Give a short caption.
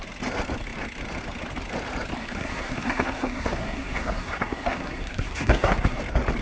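Mountain bike descending a rocky, rooty trail, heard from a handlebar-mounted camera: tyres rolling and crunching over rock and dirt under a steady low rumble, with the chain and frame rattling and clattering knocks on the bigger hits.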